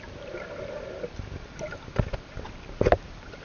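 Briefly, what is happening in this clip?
Muffled underwater sound.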